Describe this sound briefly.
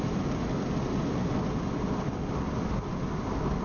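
FPV F6's turbocharged 4.0-litre straight-six heard from inside the cabin under hard acceleration on a race track.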